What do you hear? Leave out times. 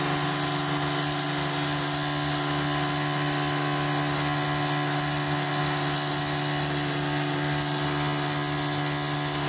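Small electric motor running steadily and spinning a homemade magnet-and-coil generator, giving a constant, even hum.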